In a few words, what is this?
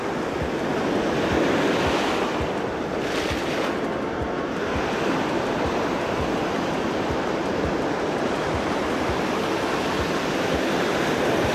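ocean waves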